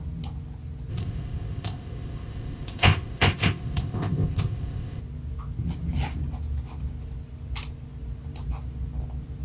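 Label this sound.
clicking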